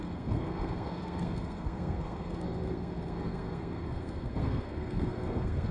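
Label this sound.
engine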